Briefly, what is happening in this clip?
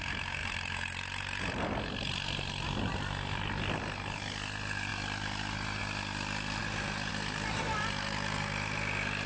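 JCB 3DX backhoe loader's diesel engine running under load as the machine pushes soil with its front bucket. The engine note shifts up and down a few times as it works.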